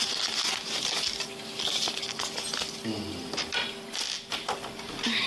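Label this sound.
handling noise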